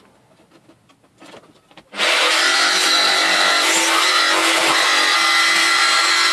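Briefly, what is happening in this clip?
Electric jigsaw cutting a round hole in a thin sheet panel.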